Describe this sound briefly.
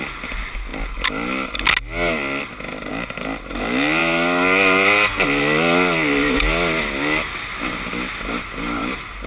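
Dirt bike engine revving up and down as it is ridden hard, its pitch rising and falling again and again through throttle changes and gear shifts.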